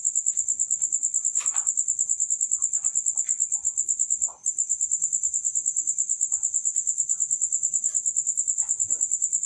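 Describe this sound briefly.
Crickets chirping in a steady, rapidly pulsing high-pitched trill.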